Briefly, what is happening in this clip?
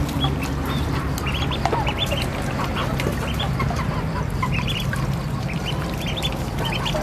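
A brood of ducklings peeping.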